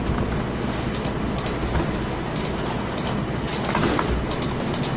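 Scattered, irregular clicks of a computer mouse and keyboard as a 3D mesh is edited, with a faint low hum underneath.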